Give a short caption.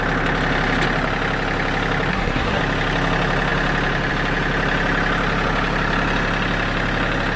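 John Deere compact tractor's engine running steadily while its front loader bucket works the ground close by, a loud, even engine hum with a deep drone underneath.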